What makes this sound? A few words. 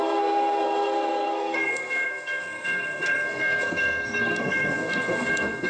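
train horn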